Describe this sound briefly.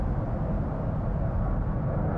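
A low-flying airplane passing overhead.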